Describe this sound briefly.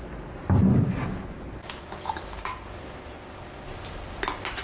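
An old wooden chest and small objects being handled on a workbench.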